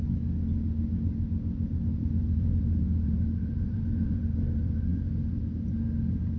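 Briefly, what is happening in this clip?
Amtrak passenger cars rolling past, a steady low rumble of wheels on the rails.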